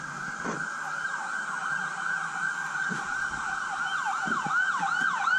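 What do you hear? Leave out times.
Fire engine responding with its siren.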